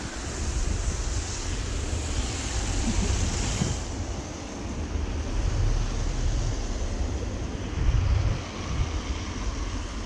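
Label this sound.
wind noise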